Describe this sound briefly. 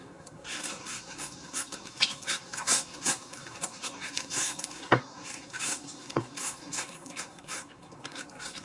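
A man eating fried noodles and braised fish: faint chewing and slurping, broken by scattered short clicks.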